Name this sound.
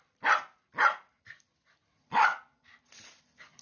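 dog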